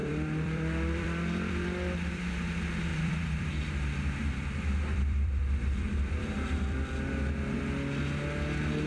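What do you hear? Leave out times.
Four-cylinder engine of a front-wheel-drive Honda F4 race car heard from on board under racing load, its pitch climbing on each straight and dropping back into each turn, over and over as it laps the oval.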